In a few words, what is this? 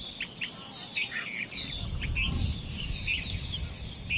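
bird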